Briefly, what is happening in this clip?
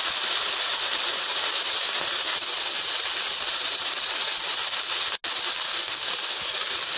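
Cauliflower florets and potato sticks frying in hot oil in a wok: a loud, steady sizzling hiss.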